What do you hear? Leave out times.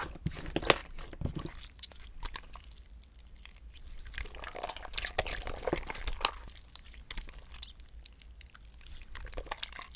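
Hands poking, pressing, stretching and squeezing a glossy clear slime full of small red beads. It makes sticky popping and clicking as it pulls off the fingers and the container.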